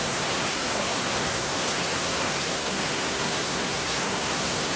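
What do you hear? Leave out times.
Waterfall pouring: a loud, steady rush of falling water, unbroken throughout.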